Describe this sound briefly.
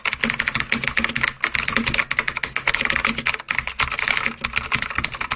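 Rapid computer-keyboard typing.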